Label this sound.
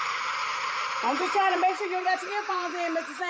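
line static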